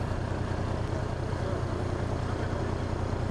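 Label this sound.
boat engine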